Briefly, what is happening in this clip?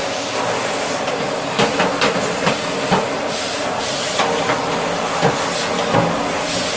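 Canister vacuum cleaner running steadily.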